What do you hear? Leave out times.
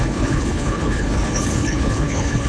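Two coupled TEP70 diesel passenger locomotives running as a double-header.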